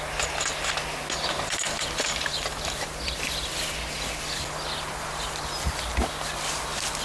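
Scattered sharp clicks and knocks from the metal polytunnel hoops and their foot brackets being handled, with a quick cluster of clicks about one and a half seconds in. Two dull thumps follow later.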